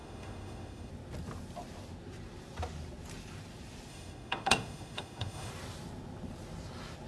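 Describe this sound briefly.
Small brush scrubbing a stainless-steel kitchen sink, faint.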